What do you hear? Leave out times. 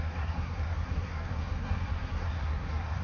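A steady low rumble with a few steady hums above it runs throughout and is the loudest sound. Over it, a bird gives faint, short, high chirps and whistles now and then, in a few small clusters.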